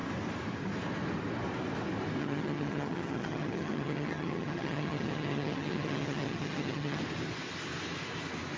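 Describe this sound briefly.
Freight cars of a BNSF train rolling past at close range, steel wheels clicking over the rail joints in a steady run.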